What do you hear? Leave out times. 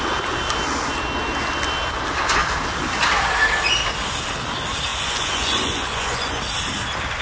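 BMX bikes rolling over a paved track: a steady rush of tyre noise.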